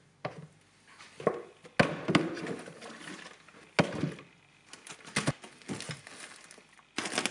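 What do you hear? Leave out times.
Food and kitchenware handled and set down on a wooden chopping board: a run of sharp knocks and clatters with stretches of rustling, as a plastic Nutribullet blender cup, a carton and a head of broccoli are put out.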